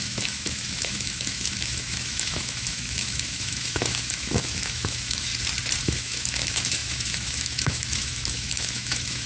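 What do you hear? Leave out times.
Snowfall landing in the woods.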